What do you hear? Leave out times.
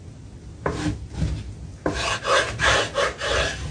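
Glued scrapbook paper being rubbed down onto an MDF box with a small smoothing tool.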